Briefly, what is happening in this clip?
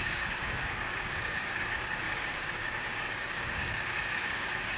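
KiHa 40 diesel railcar engine idling at a standstill: a steady mechanical running sound that grows louder.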